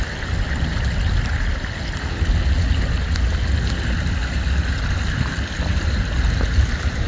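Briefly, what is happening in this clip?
Outdoor wetland ambience.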